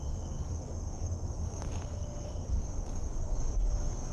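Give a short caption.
Steady high-pitched drone of a woodland insect chorus, with an occasional faint click or rustle.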